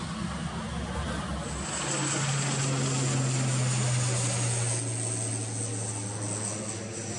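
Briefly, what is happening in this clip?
ATR 42-500 turboprop climbing out at takeoff power.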